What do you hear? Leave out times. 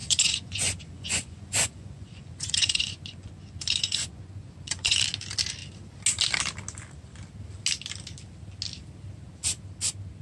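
Hand pruning shears snipping twigs off a dug-up yellow mai (Ochna) tree: a long series of sharp clicks and cuts, with the leafy branches rustling in short bursts as they are handled.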